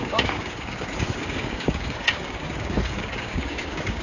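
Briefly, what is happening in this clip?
Outdoor ambience from a moving bicycle: wind buffeting the microphone in uneven low gusts over steady rolling noise, with a few sharp clicks and the voices of people nearby.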